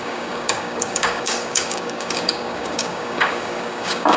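Irregular sharp plastic clicks and taps, bunched in the first two seconds with a few more later, from snapping small 3D-printed clips that hold the stepper motor wires onto the printer's aluminium frame.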